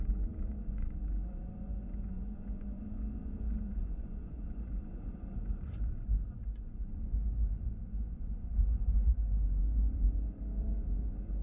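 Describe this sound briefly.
In-cabin sound of a Ford Focus RS mk3's 2.3-litre turbocharged four-cylinder engine at full throttle on track, revs rising in long pulls and falling back at each gearshift, over a heavy low rumble of road and tyre noise.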